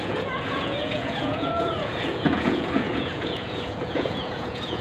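Many small birds chirping rapidly and continuously, with a few longer gliding calls about one and a half seconds in and lower calls near the middle. A faint steady hum sits underneath.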